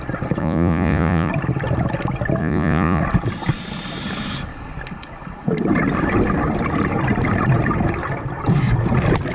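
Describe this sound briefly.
Scuba diver breathing underwater through a regulator, heard through a camera housing.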